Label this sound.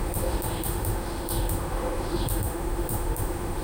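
computer input device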